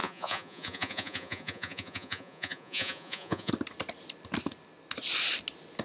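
Computer keyboard typing: a run of quick key clicks with short pauses, and a brief hiss a little after four and a half seconds in.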